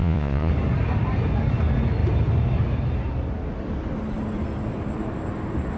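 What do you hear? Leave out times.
Busy city street traffic: vehicle engines and tyres in a continuous rumble.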